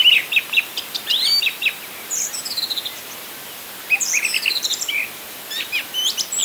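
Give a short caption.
Small birds chirping and singing: rapid rattling trills and short, high sweeping notes, with a few brief pauses.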